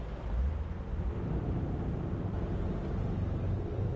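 Twin gasoline inboard engines of a cruising motorboat running at low speed, a steady low rumble.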